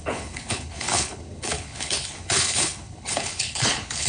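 Plastic cling wrap being handled: irregular crinkling and rustling with short crackles, the loudest about two and a half seconds in and again near the end.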